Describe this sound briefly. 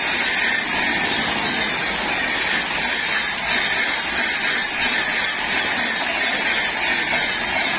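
Indian Railways express trains passing a level crossing at speed, coaches and wheels running past with a steady rushing clatter.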